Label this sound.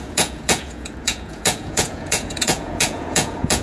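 hammering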